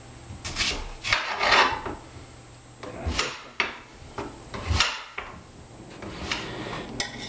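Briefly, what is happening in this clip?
Kitchen knife cutting through a winter squash on a cutting board: scraping of the blade through the rind, with irregular knocks and clicks against the board and utensils.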